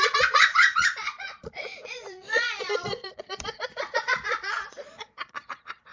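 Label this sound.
laughter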